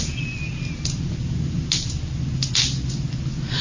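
A few light, sharp clicks from gloved hands handling a glass test tube and a reagent dropper, about three over four seconds, over a steady low hum.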